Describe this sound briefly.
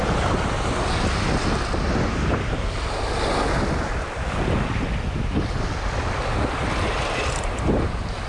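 Wind buffeting the microphone over small waves washing up on a sandy beach, the surf rising and falling in slow surges.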